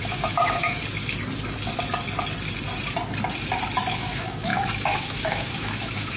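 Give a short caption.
Kitchen faucet running steadily into a sink, with a metal spoon scraping and clinking inside an emptied soup can as it is rinsed out under the stream.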